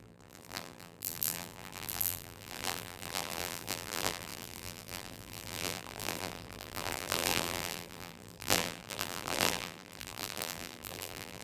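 Plastic courier packaging rustling and crinkling in irregular handfuls as it is cut open with scissors and unwrapped, with a couple of louder crackles near the end.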